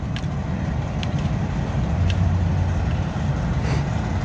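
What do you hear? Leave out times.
Steady motor vehicle engine rumble that grows slowly louder.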